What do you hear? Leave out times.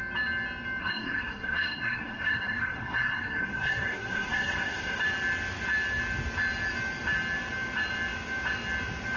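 Railroad crossing bell ringing in rapid, even strikes at a lowered-gate grade crossing, over the low rumble of a stopped passenger train.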